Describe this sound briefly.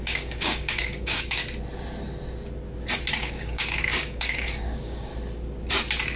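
Aerosol spray-paint can sprayed in short hissing puffs, two to four at a time with pauses between, building up light coats of paint.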